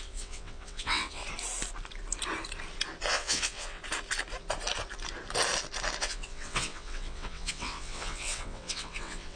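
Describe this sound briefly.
Boiled crayfish being eaten close to the microphone: shells cracked and pulled apart by gloved hands, with sucking and chewing, and many sharp crackles throughout.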